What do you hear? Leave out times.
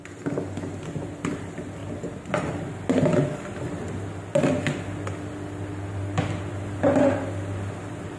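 Metal spoon stirring and tossing chicken pieces and winter melon cubes in an aluminium pot, with irregular clinks and knocks against the pot.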